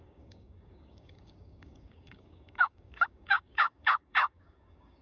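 A series of six loud turkey yelps in quick succession, about three a second, starting about halfway through.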